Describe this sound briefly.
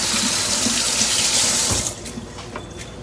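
Kitchen faucet running into a stainless-steel sink while hands are rinsed under the stream.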